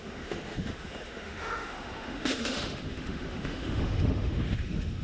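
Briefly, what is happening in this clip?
Mountain bike riding fast down a dirt singletrack: tyres rolling over dirt and roots, with bike rattle and wind buffeting the camera microphone.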